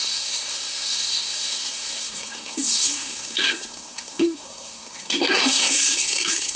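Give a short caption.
Cooking sounds in quick succession.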